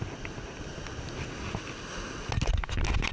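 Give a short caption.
Scraping and knocking of a camera being handled close to the microphone, over a steady rushing background.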